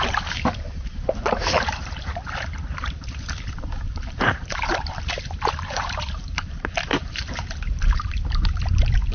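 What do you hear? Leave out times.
Bare feet squelching and sloshing through wet mangrove mud and shallow water, with scattered sharp clicks and pops as a metal crab hook probes the mud.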